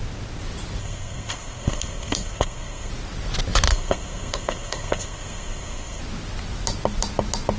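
Sharp, brief clicks in three short bursts: a few about two seconds in, a run of five or so around four to five seconds, and a quick run of about six near seven seconds.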